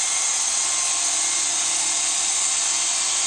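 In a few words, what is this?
band sawmill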